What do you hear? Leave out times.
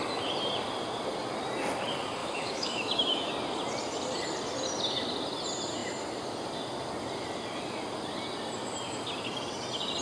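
Several birds singing together: short chirps and phrases overlapping throughout, faint over a steady background hiss.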